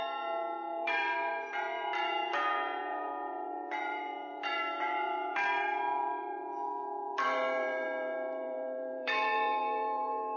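Hanging bronze bells struck one after another with a hand hammer: about a dozen strikes of different pitches at uneven intervals, each bell ringing on and overlapping the next.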